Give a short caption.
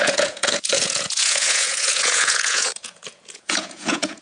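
Cellophane, plastic candy wrappers and paper labels crinkling and tearing as they are handled, in several bursts broken by short pauses.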